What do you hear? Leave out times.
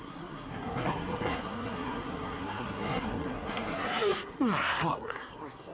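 Motorcycle riding in city traffic, with steady engine and road noise picked up by a helmet camera.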